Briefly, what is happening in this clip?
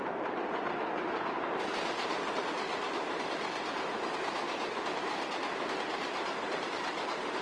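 R62A subway train running express through an elevated station without stopping.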